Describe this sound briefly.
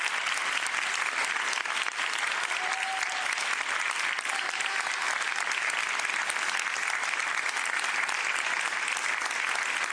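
Theatre audience applauding, with a dense, steady clapping that neither builds nor fades.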